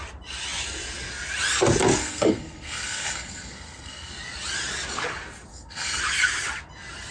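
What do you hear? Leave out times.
Losi Micro-B electric RC buggy's small motor whining up and down in pitch as it speeds and brakes across a wooden deck, with sharp knocks on the boards as it jumps off plywood ramps and lands or crashes. The knocks come in pairs.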